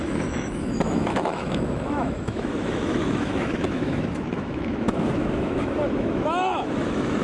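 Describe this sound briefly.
Inline skate wheels rolling on concrete pavement with a steady rumble, broken by several sharp clacks of the skates striking the ground or ledge.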